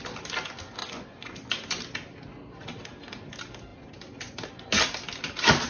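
Cardboard package being handled and opened: a run of light clicks, taps and rustles, turning into louder scraping rustles of cardboard in the last second and a half.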